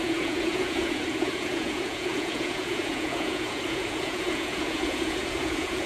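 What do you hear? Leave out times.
Mountain stream flowing.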